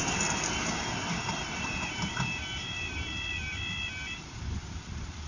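Tyne and Wear Metrocar train moving away over a level crossing: a steady low rumble from the train on the track. Over it comes a run of thin high tones that step up and down in pitch for about four seconds, then stop.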